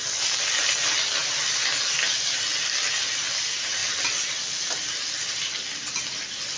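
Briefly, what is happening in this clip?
Cubed potatoes frying in hot oil in a steel kadai, sizzling steadily, with a metal spatula scraping and knocking against the pan now and then as they are stirred.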